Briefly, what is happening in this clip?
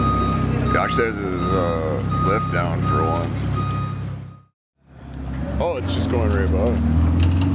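Lamborghini Huracán STO's V10 engine running steadily at low revs as the car creeps away.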